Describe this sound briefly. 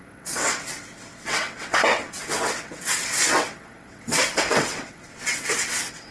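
Packaging being handled.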